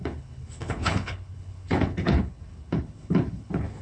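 Short knocks and clatters of hardware being handled against a plastic kayak hull as screws are set by hand through a mounting plate, about eight of them at uneven intervals.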